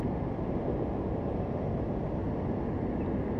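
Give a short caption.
Steady rushing of a fast-flowing stream, its water pouring over a small weir, with no breaks or distinct sounds.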